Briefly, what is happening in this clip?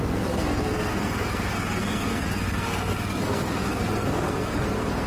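Lawn mower engine running steadily at a constant speed.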